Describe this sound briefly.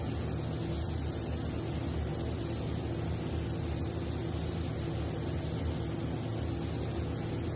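Steady hiss of a paint spray gun's air laying down clear coat, over the even drone of paint-booth fans.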